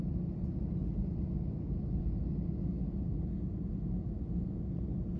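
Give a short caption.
Cabin noise of an Airbus A320-family airliner taxiing after landing: a steady low rumble of the jet engines and the wheels rolling.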